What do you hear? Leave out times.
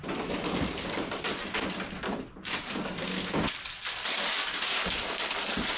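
Rummaging among frozen bags in a freezer.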